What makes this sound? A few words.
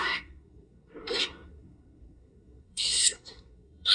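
human voice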